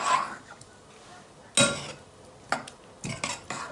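Metal spoon stirring sticky slime in a bowl, scraping and clinking against the bowl's side. One sharp clink a little under two seconds in is the loudest, with a few lighter knocks after it.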